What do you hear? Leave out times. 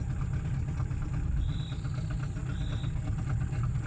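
Small boat's outboard motor running steadily while the boat travels between fishing spots, a continuous low engine sound.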